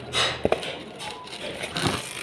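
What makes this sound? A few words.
pop-it toy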